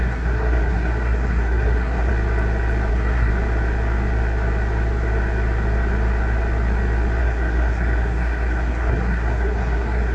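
Steady electrical hum with a hiss over it, from the ham radio station on the bench, unchanging throughout.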